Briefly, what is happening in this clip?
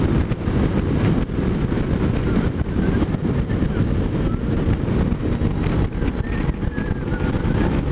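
Steady wind noise buffeting the microphone of a Kawasaki motorcycle riding at road speed, with the bike's engine drone faint beneath it.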